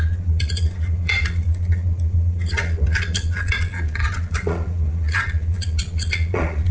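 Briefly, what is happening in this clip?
Scattered light clicks, taps and small rattles from handling a brushless outrunner motor in a plywood motor mount as it is turned over in the hands, over a steady low hum.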